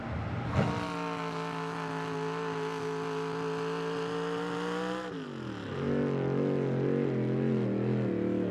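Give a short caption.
Big diesel pulling-tractor engines under heavy load dragging a weight-transfer sled, in several runs cut together. They include an International 1468's V8 and a Massey Ferguson 1155's Perkins V8. The engine pitch sags and climbs as the load builds, and the sound changes abruptly at each cut, ending on a Dodge Ram dually pickup pulling.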